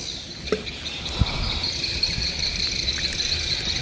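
Steady high-pitched insect chirring from the riverside trees over a low rumble, with a few small knocks, the sharpest about one and a half seconds in.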